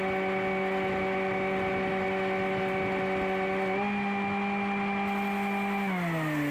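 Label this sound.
welder engine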